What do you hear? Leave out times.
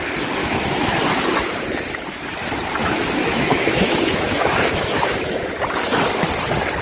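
Small Caspian Sea waves breaking and washing onto a sandy shore, with wind buffeting the microphone.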